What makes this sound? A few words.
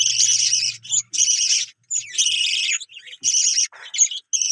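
budgerigar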